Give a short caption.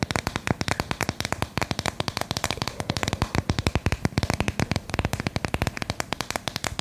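Long fingernails tapping rapidly on a plastic phone case held right at the microphone, making a dense, continuous run of quick clicks.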